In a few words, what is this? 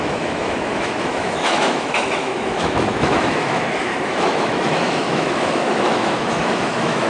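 subway train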